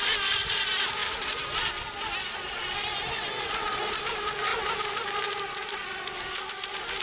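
Several radio-controlled racing boats' motors whining together, their high buzzing pitches wavering up and down as the boats race around the course, over the hiss of the hulls on the water.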